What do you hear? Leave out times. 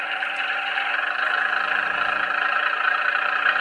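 Sound-decoder diesel engine of a model Class 105 diesel multiple unit, played through the model's speaker, running steadily as the unit pulls away.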